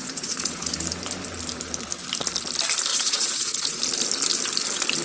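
Breadcrumb-coated prawns deep-frying in hot oil in a wok: a steady, dense sizzle and crackle of bubbling oil that gets louder about two and a half seconds in.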